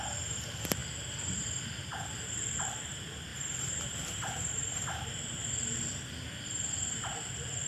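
Night insects, crickets, trilling steadily in a high band that swells and fades. Short falling chirps come in pairs every couple of seconds, and there is one sharp click about half a second in.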